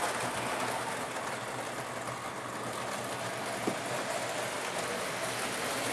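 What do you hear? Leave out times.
Lionel 2-4-2 toy steam locomotive running on three-rail track, pulling freight cars: the steady mechanical running of its electric motor and gears.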